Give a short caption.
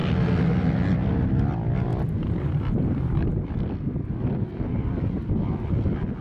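A pack of motocross dirt bikes racing uphill, many engines running hard at once and blending into one loud, continuous mix.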